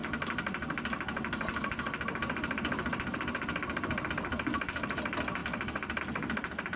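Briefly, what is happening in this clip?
A vintage tractor engine running steadily while pulling a plough.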